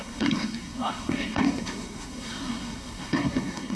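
A padel ball struck with a padel racket and bouncing on the court: three sharp knocks, the first the loudest, with a couple of fainter ones between.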